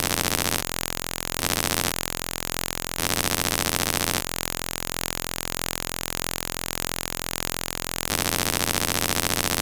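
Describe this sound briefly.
Steady hiss of static that does not change, with no other sound: the noise floor of a security camera's audio.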